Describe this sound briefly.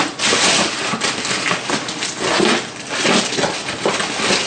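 Rustling and crinkling of plastic wrapping and packaging, with light knocks, as a plastic-bagged pitcher insert is pulled out of its box.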